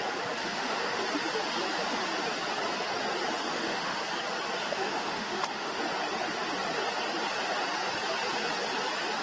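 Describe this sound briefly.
Steady rush of a tall plunge waterfall, water falling and splashing continuously.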